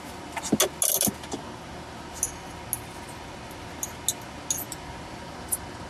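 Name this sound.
kitchen utensils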